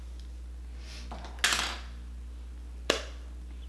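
A short clatter of small hard objects about one and a half seconds in, then a single sharp click, over a steady low hum.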